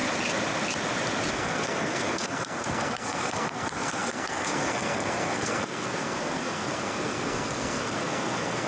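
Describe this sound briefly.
A stream rushing steadily over rocks.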